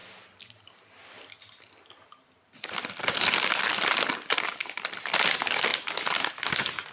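Loud rustling and crinkling right at the microphone. It starts about two and a half seconds in and lasts about four seconds, full of sharp crackles, then a few softer crackles near the end.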